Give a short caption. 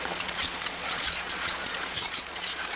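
Rifles being handled in a weapons drill: a rapid, irregular clatter of clicks and knocks as the guns are swung and shouldered, over the steady hiss of an old recording.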